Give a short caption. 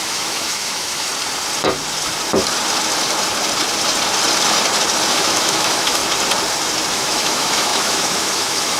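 Heavy rain falling steadily, with rainwater pouring over the edge of an overflowing roof gutter.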